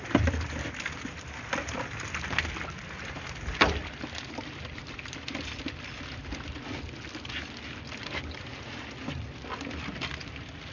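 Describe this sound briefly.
Water running and dripping from a keepnet full of roach as it is lifted out of the river and the fish are tipped out, a steady pattering throughout. A few sharp knocks.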